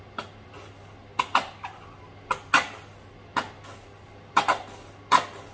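Light, irregular clinks and knocks of utensils and dishes being handled while food is plated, about a dozen short taps with a little ringing after each, over a steady low hum.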